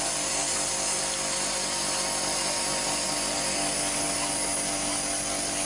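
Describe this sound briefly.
Vibratory bowl feeder running: a steady machine buzz over a dense hiss of loose plastic pen barrels rattling in the bowl.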